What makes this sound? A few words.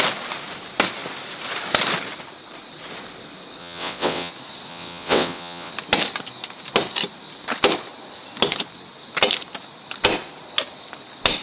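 chopping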